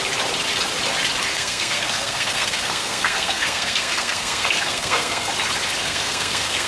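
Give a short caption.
Small garden fountain's water splashing and trickling steadily, with a few sharper splashes standing out.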